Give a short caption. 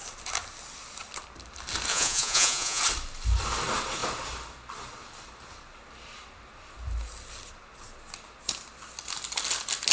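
Foil wrappers of Panini Prizm Premier League trading-card packs crinkling and tearing as packs are ripped open and the cards handled, in quick irregular crackles. A few soft thumps, as of card stacks set down on the table, come through now and then.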